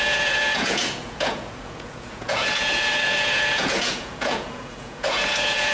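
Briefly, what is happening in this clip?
A small motorised machine running in a regular cycle.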